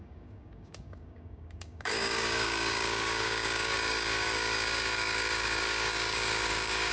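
A few faint button clicks, then a CYCPLUS A5 cordless electric tyre inflator's compressor starts suddenly about one and a half seconds in, running steadily as it pumps up a wheelbarrow tyre, and cuts off abruptly near the end.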